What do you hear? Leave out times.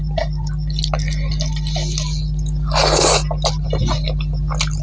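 Close-miked chewing and crunching as a thali is eaten by hand.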